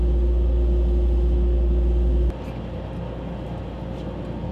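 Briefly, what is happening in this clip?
Sandblast cabinet running while a coated metal mug is blasted: a loud, steady hum and hiss.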